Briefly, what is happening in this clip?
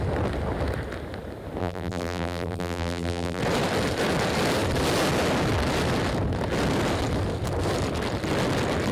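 Hurricane-force wind gusts battering the microphone in a deep, steady rumble, with torrential rain driving down.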